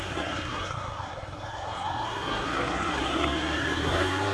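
Honda CG 125 single-cylinder four-stroke engine running under way. Its revs climb and it gets louder from about halfway through as the bike accelerates.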